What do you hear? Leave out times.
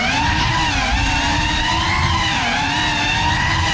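Brushless motors and ducted propellers of a GEPRC Cinelog 35 cinewhoop FPV drone whining, the pitch rising and falling with the throttle.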